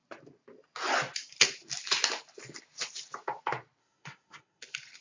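Hands handling and opening a cardboard box of hockey cards, with irregular rustling, scraping and crinkling of card stock and packaging.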